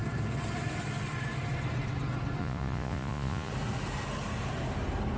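Cars cruising slowly past one after another, engines running at low speed over tyre noise. The deep engine rumble of the nearest car fades about a second in.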